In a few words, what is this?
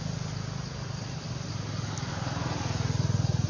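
vehicle engine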